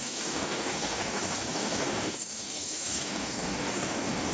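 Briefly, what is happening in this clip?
Cars of a Norfolk Southern manifest freight train rolling past close by, a steady loud rumble and rattle of steel wheels on rail that dips briefly now and then. A faint high wheel squeal runs over it.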